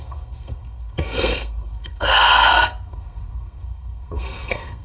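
A woman's heavy, shaky breathing as she cries and tries to compose herself: three breaths, the middle one about two seconds in the longest and loudest, the last one softer. A low steady hum lies underneath.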